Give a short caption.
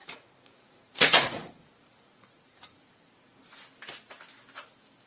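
Playing cards being handled and laid down one by one on a game table: a string of light clicks, flicks and snaps.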